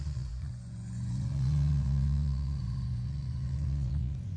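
Off-road vehicle's engine running while it warms up, its pitch and level rising gently about one and a half seconds in and settling back. It stops suddenly at the end.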